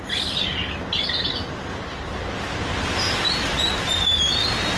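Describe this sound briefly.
European robin singing: short, high, thin warbling phrases, one after another.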